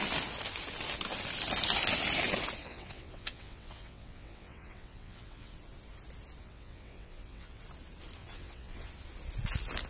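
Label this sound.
leaves rustling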